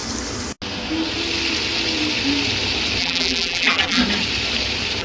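Beef liver and onions sizzling steadily in a metal pot, the sound cutting out for an instant under a second in. Near the end come two or three sharp knocks, typical of a wooden spoon striking the pot.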